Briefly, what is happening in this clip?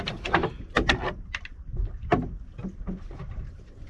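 Water lapping and splashing against the hull of a small outrigger boat drifting with its engine off, with irregular knocks and rustles from fishing lines and gear being handled on board.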